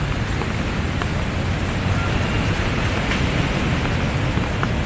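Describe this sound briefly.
Steady typhoon rain falling, with scattered individual drops.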